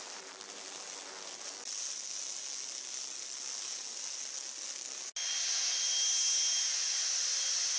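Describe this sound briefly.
Automatic ultrasonic cleaning machine for carbide inserts running: a loud, steady, high-pitched hiss with a faint whine from its pumps, ultrasonic tanks and hot-air dryer.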